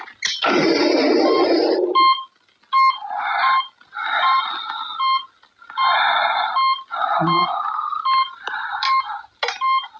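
A hospital patient monitor beeping steadily, a short pitched beep repeated about twice a second, over harsh, laboured breaths drawn through an oxygen mask about once a second, the first and longest breath coming early.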